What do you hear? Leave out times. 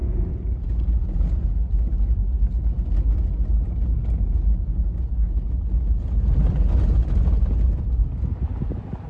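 Toyota Land Cruiser driving along a snowy dirt track: a steady, loud low rumble of engine and tyres.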